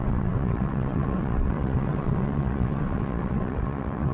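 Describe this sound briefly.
Steady road and engine noise inside a moving car's cabin, a constant rumble with a low drone.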